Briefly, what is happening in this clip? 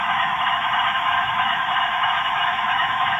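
HO scale model train running along the track, a steady, even hiss-like running noise with no changes.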